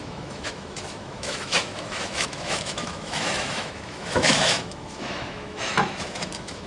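Handling noises as a flexible vacuum hose is carried over and pushed onto a drum's interceptor lid: scattered knocks, scrapes and rustles, the loudest a short scraping rub about halfway through.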